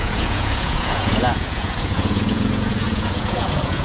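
Street traffic with a motorcycle engine running close by, over a constant low rumble.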